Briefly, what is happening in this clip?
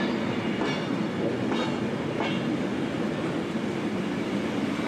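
Train of Mk2 passenger coaches rolling past close by, with a steady rumble of wheels on rail.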